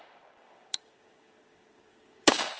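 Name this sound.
rifle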